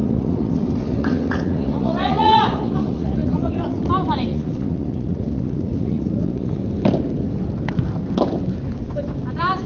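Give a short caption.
Padel rally.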